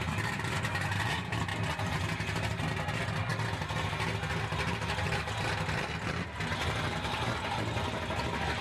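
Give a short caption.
Chevrolet Opala straight-six engines running loudly, revved at times.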